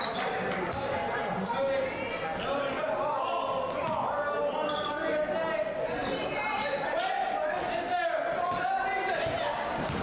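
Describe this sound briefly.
A basketball dribbling and bouncing on a hardwood gym floor, with continuous crowd voices and shouting echoing around a large gym.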